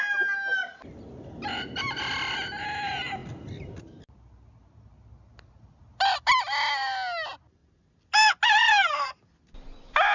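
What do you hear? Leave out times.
Several different roosters crowing in turn, about ten crows in all.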